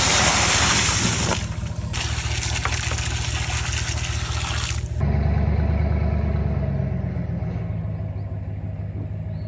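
Water pouring and splashing out of a five-gallon bucket, with a short break about one and a half seconds in, over the low hum of a pickup's engine idling. About five and a half seconds in this gives way to the Ram pickup's engine running as the truck drives off, the rumble slowly fading, and a short burst of another sound near the end.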